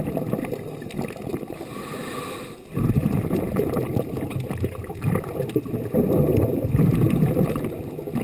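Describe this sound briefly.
Scuba diver breathing through a regulator, heard underwater: a short hiss on each inhale.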